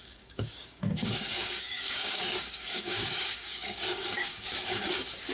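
Potting mix of perlite and bark being poured and shaken from a container into a plant pot: a knock about half a second in, then a steady gritty rustle with many small ticks of the chunks landing.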